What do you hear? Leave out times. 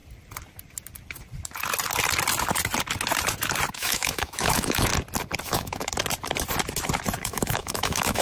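Clear plastic packaging bags and wrap crinkling and rustling as small items are handled and packed.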